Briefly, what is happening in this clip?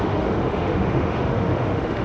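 Boeing 747-400 jet airliner landing: four-engine jet noise with a whine, loudest as it flares over the runway.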